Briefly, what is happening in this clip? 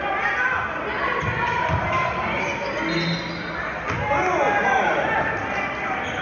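A basketball being dribbled and bounced on a hardwood gym floor during live play, over the constant chatter and shouts of spectators in a large gym.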